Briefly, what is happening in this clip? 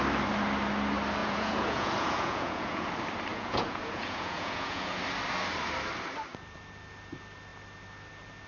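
A motor car's engine running close by.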